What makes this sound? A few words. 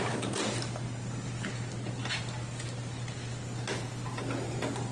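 sewing machine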